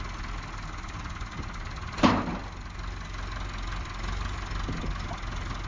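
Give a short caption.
A motor engine running steadily at idle.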